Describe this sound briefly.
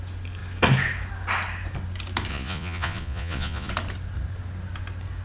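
Computer keyboard keys clicking in quick, irregular runs as a password is typed.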